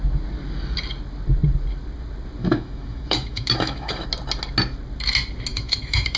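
Sharp metal clicks and taps as a homemade C-clamp valve spring compressor, its threaded screw tipped with a cut-down spark plug socket, is fitted against a valve spring retainer in a Kawasaki VN750 cylinder head. A few isolated clicks come first, then a quick run of clicks from about three seconds in.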